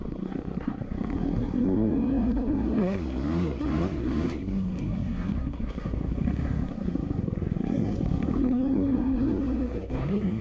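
Kawasaki dirt bike engine running hard under load. About two and a half seconds in, its pitch swings up and down about four times in quick succession as the throttle is worked. It then levels off and climbs again near the end.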